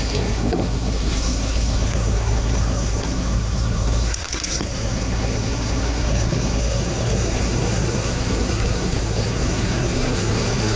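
Truck engine running steadily at road speed with tyre and road noise, heard from inside the cab. A faint high whine rises slightly about five and a half seconds in, and a brief cluster of clicks or rattles comes about four and a half seconds in.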